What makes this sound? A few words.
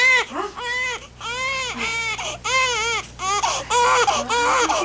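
baby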